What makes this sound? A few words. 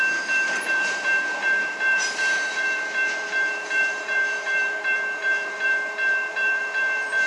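crossing bell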